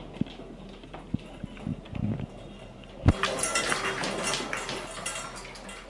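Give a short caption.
Spaniels eating stew from metal bowls on a wooden floor.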